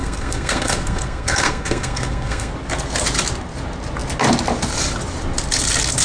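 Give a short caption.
Cardboard hobby box being opened and foil trading-card packs crinkling and tearing open, with a few sharp snaps and taps.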